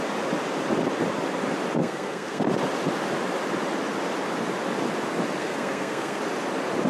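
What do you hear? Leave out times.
Storm surf breaking in a steady, continuous wash of waves. Wind buffets the microphone in a few short gusts.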